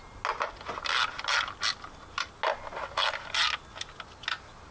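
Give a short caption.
Hand socket ratchet clicking in quick runs as bolts are run in and tightened during reassembly of a Honda B16A2 engine.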